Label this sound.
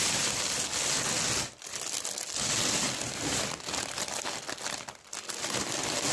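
plastic bag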